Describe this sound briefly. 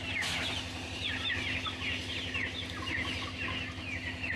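A flock of 41-day-old young chickens peeping and cheeping continuously, many short high calls overlapping, with a few sharp clicks now and then. A faint steady hum runs underneath.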